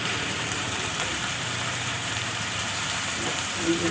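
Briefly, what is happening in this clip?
Roselle (kudrum) leaves with onion and garlic sizzling steadily in hot oil in a wok, with a few light clicks as the steel ladle stirs them.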